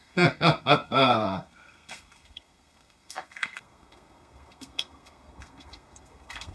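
A man's wordless voice: four quick vocal calls, the last one drawn out and sliding down in pitch. After it come scattered light footsteps and knocks on the floor of an old wooden-floored railway passenger car.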